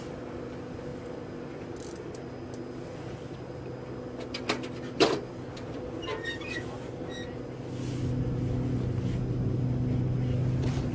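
Commuter river ferry's engines running with a steady hum, swelling louder about two-thirds of the way through as the boat comes in to the pier. Two sharp knocks sound near the middle, followed by a few short high beeps.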